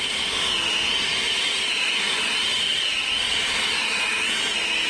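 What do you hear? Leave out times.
EGO POWER+ 650 CFM battery-powered handheld leaf blower running at full throttle, a steady high fan whine, with the turbo button pressed in short surges; a lower tone in it dips briefly again and again.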